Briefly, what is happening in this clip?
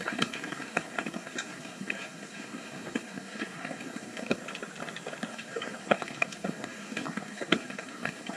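Underwater reef ambience: a steady crackle of many small, sharp clicks.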